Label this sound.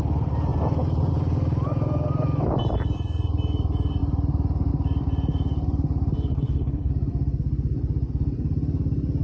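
motorcycle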